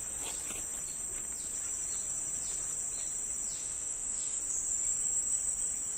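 Steady high-pitched insect chorus (crickets or cicadas) holding one pitch, with a few faint short falling chirps over it.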